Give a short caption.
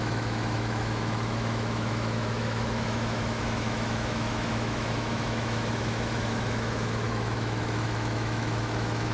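Bizon combine harvester's diesel engine running steadily at working speed, heard close up over the open engine bay. The engine is labouring under a heavy crop of rye.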